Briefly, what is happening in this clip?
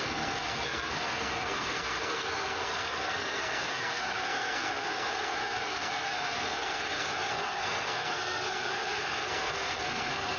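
ILIFE V7S robot vacuum running across a hard floor, its suction motor and brushes making a steady hum with some hiss.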